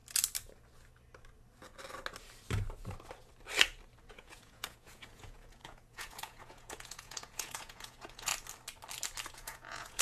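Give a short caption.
Hands tearing the plastic shrink-wrap and cardboard of a sealed trading-card hobby box and opening it, with crinkling and scattered taps and clicks from handling the box.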